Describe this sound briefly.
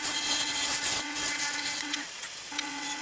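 Wood lathe running with a steady motor hum while a turning tool cuts a segmented hardwood decanter neck, giving irregular scraping and rasping.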